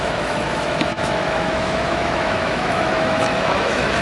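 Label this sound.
street ambience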